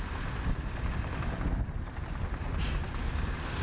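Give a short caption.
Heavy wind rumble on the microphone over the running of a large bulldozer at work.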